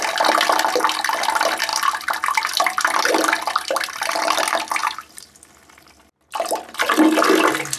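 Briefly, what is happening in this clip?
A man's urine stream splashing into a toilet bowl, running steadily.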